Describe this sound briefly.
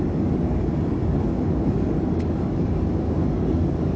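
Steady cabin drone of a Boeing 737-400 airliner on approach, heard from a window seat: its CFM56-3 turbofan engines and the rush of air over the wing with its flaps extended blend into an even, deep roar.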